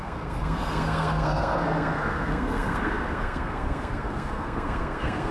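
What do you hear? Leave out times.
A car driving past on the street.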